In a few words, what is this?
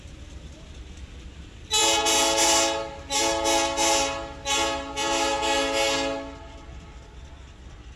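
train horn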